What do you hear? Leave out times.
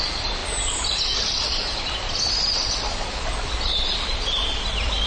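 Small cage birds, canaries and Lady Gouldian finches, chirping in short, high, scattered calls over a steady background hiss.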